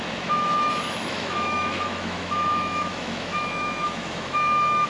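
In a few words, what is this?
backup alarm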